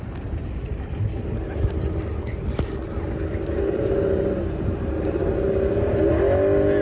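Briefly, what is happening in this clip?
Outboard motor of a small tow boat running under load, with rushing wind and water noise.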